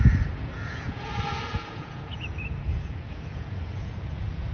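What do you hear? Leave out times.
A crow cawing.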